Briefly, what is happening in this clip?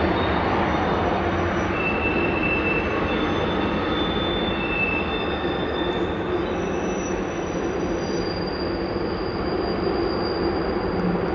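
Canadian Pacific freight train rolling past.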